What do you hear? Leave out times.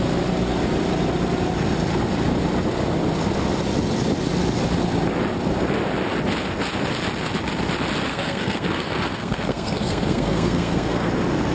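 Indoor rental go-kart's engine running at full throttle, heard from the kart itself, its note wavering slightly as the kart goes through the corners, with wind noise on the onboard microphone.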